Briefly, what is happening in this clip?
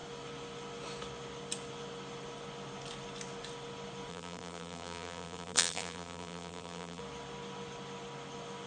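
Steady hum made of several steady tones.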